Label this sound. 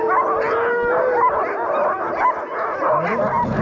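sled dogs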